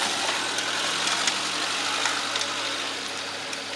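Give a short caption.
Suzuki Samurai off-road 4x4 engine revving hard and unevenly as it drives over a rough dirt course.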